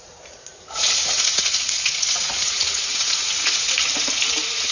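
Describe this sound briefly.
Whole spices and dried red chillies crackling lightly in hot oil in a non-stick kadai, with scattered scrapes and clicks of a metal spatula stirring them.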